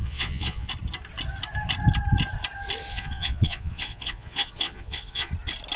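Hand water pump being worked, its water pouring into a plastic jerrycan, with a few dull knocks from the strokes. A steady rapid ticking, about five ticks a second, runs all through and is the most prominent sound.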